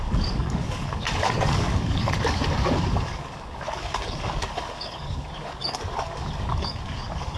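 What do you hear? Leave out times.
Wind buffeting an action camera's microphone, a steady low rumble with scattered light clicks and knocks.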